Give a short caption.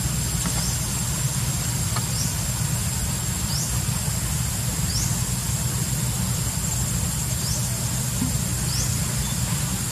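Outdoor ambience of insects.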